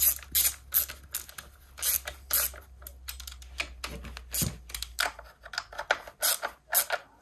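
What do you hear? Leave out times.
Ratchet wrench worked in quick short strokes on engine bolts.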